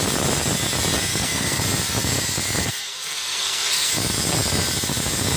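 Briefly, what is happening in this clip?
Angle grinder with a 125 mm, 0.8 mm thin cutting disc slicing through metal bar, with sparks flying.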